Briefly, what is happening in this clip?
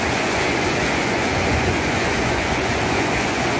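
Muddy floodwater rushing in a steady, unbroken roar of noise.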